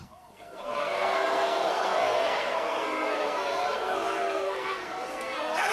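Wrestling crowd murmuring and chattering, a steady haze of many voices calling out at once. It swells in about a second in, after a brief lull.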